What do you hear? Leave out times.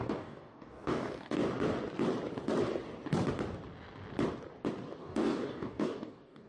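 Aerial fireworks going off in rapid succession.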